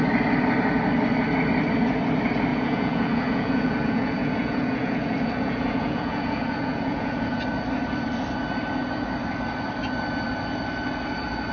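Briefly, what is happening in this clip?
G scale model container train rolling along outdoor track.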